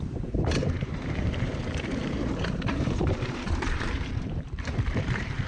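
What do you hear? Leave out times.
Wind buffeting the action camera's microphone over the rumble of a Trek Slash 8 full-suspension mountain bike's tyres rolling fast down a dirt trail. Frequent irregular knocks and rattles come from the bike as it runs over bumps.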